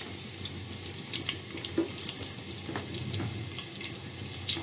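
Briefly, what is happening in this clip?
Oil heating in a metal cooking pot, with only faint scattered ticks.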